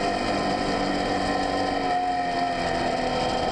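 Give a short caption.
Open-cockpit race car's engine running hard on track, heard from onboard.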